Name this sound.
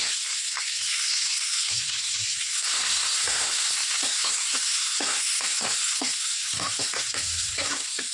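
frying pan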